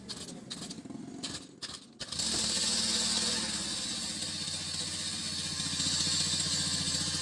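Small two-stroke engine of a backpack power sprayer being pull-started: a few sharp knocks and clicks, then it catches about two seconds in and runs steadily and loudly. It is running on a newly fitted carburettor.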